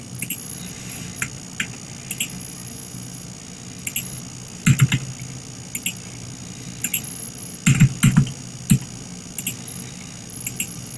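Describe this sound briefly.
Scattered clicks of a computer mouse and keyboard keys, single and in pairs.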